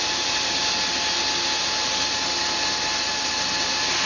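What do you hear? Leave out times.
Double-column milling machine face-milling metal with a large face mill: a steady cutting noise, mostly hiss with a constant whine.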